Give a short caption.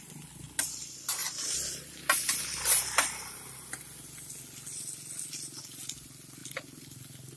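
A metal spatula scraping and clicking against a flat iron griddle while batter cakes sizzle on it.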